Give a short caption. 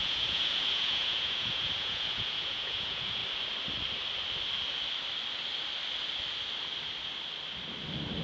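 Heavy thunderstorm downpour: a steady hiss of rain.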